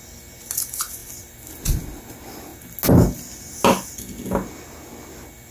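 Brass hose fittings and other small jetter-kit parts handled and set down on a wooden workbench: five separate light knocks and clicks, the loudest a little over two and a half seconds in.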